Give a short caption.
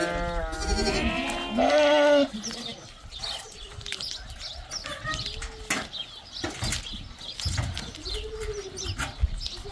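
Goat kid and lamb bleating.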